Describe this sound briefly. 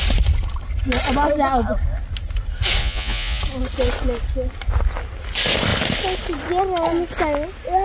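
Several scraping, crunching strokes of a shovel blade digging into loose dry soil, over a steady low wind rumble, with children's voices here and there.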